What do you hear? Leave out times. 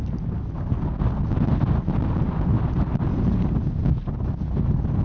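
Strong desert sandstorm wind buffeting the microphone: a loud, gusting low rumble.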